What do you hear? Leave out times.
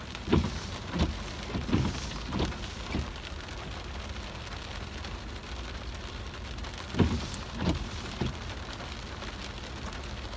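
Rain drumming on a car's roof and windshield, heard from inside the cabin over a steady low rumble of the car on the wet road, with a few irregular louder thuds.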